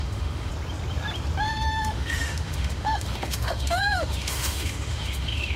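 A dog whining: one held whine about one and a half seconds in, then four short rising-and-falling cries. Small falling bird chirps repeat faintly near the start and end.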